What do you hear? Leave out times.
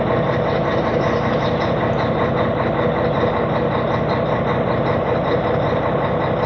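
Heavy truck's diesel engine idling steadily, heard from inside the cab.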